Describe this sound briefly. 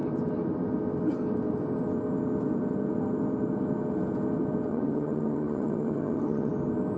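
Steady cabin hum inside a Boeing 737 MAX 8 standing at the gate.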